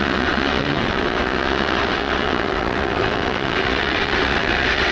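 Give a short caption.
Rolls-Royce Trent 700 turbofans of an Airbus A330 MRTT Voyager running at idle: a steady jet rush with a faint high whine.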